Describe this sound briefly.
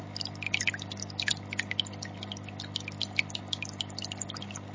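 Aquarium air bubbler sending up a constant stream of popping, gurgling bubbles over the steady low vibrating hum of a fish tank filter.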